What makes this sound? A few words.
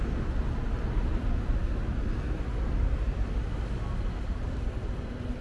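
traffic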